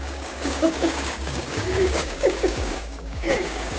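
A woman laughing in short, breathy bursts, with the rustle of a plastic bag being handled.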